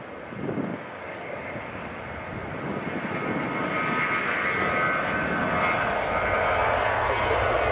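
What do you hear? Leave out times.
Jet engines of a Ryanair Boeing 737-800 at takeoff power, the noise building steadily as the airliner accelerates down the runway.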